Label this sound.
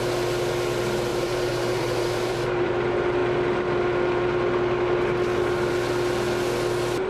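belt sander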